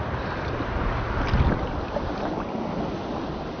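Steady rush of running river water, with wind buffeting the microphone.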